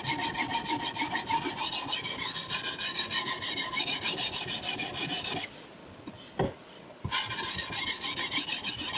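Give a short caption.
CBN sharpening stone on a KosiM guided-rod sharpener stroked rapidly back and forth along a VG-10 kitchen knife's edge, a steady rasping.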